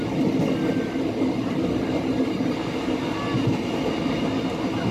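Train running along the track at about 70 km/h, heard from inside the train: a steady rumble of wheels on rails with a low hum, broken by a few sharp clacks from the wheels.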